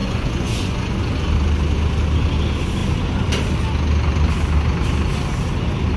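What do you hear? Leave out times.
Heavy diesel vehicle engine running steadily.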